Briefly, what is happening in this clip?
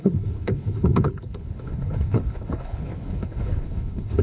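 Handling noises on a Hobie fishing kayak while a hooked fish is played: irregular knocks, clicks and rubbing on the plastic hull and gear over low rumbling.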